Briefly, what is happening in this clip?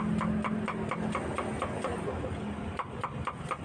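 Cleaver chopping meat on a wooden chopping block.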